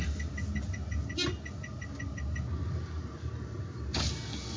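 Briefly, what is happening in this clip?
Inside a taxi's cabin: low, steady rumble of the car on the road.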